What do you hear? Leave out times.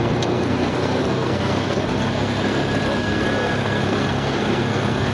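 Motorcycle on the move through city streets: steady engine and road noise with no pauses.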